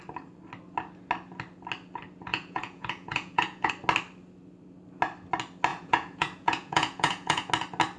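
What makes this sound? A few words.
spoon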